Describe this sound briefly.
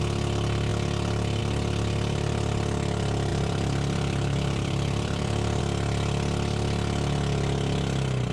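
Small boat engine running steadily, driving a wooden outrigger canoe through the water, with the hiss of the wake.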